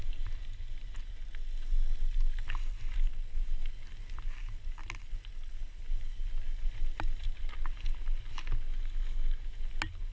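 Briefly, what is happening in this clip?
Mountain bike rolling fast down a dry, loose gravel trail: a steady rumble of wind on the microphone, with tyres crunching over stones and the bike rattling and clicking.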